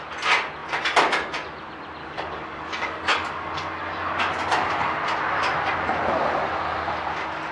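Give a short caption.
Irregular knocks, clicks and clanks of hands-on work mounting an evaporative cooler.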